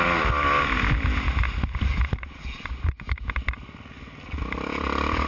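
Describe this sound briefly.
A 450cc four-stroke motocross bike's single-cylinder engine at race throttle, heard from onboard: it revs up hard several times and backs off in between, with heavy wind buffeting on the microphone.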